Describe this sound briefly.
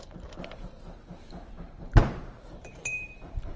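Tableware clinking and knocking on a wooden dining table, with spoons against ceramic bowls and the crinkle of a plastic bag as sticky rice is taken out. The sounds come as scattered single clicks.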